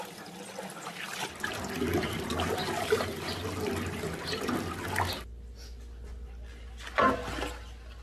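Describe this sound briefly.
Tap water running and splashing into a stainless-steel sink as leafy greens are rinsed and handled in a plastic basket, with drips and trickles; earlier, wet squishing of gloved hands mixing chili seasoning in a steel bowl.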